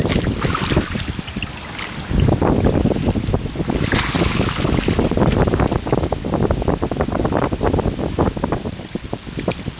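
Wind buffeting the microphone in gusts, over small waves lapping in shallow water on a pebbly shore. The gusts ease briefly about one and a half seconds in, then pick up again.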